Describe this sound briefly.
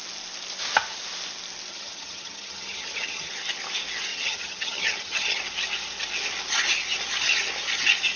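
Flour sizzling in hot oil in a skillet as a gravy roux.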